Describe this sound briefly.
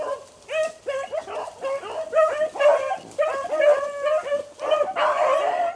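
Rabbit hounds baying as they run the track of a jumped rabbit.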